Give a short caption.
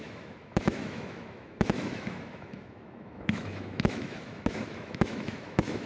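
Firework display shells launching and bursting in rapid succession.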